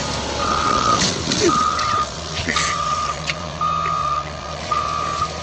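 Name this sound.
reversing alarm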